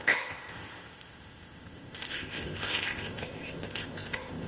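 A sharp clink about a third of a second in. Later, soft scraping as a metal spoon scoops diced avocado out of its skin into a glass bowl, with a light clink of the spoon near the end.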